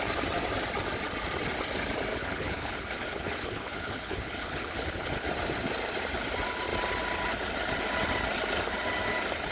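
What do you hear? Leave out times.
Clark forklift engines running at low speed.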